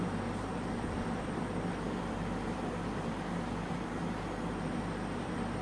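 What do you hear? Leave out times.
Steady room tone: an even background hiss with a low steady hum underneath, and no distinct events.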